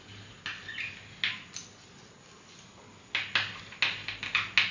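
Tracing wheel run in short scratching strokes over paper and carbon paper to mark pattern notches. A few strokes come early, then a quicker run of about eight more starting about three and a half seconds in.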